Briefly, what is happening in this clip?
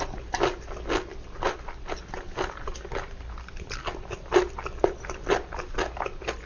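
Close-up eating sounds of chewy spicy cold noodles.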